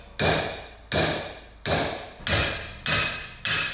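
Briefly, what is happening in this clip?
Hammer blows on the old cast-iron grater body, about nine evenly spaced strikes each ringing briefly.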